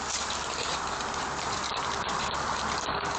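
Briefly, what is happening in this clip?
European badgers foraging and eating in grass close to the microphone: a constant patter of small irregular crunches, clicks and rustles over a steady hiss.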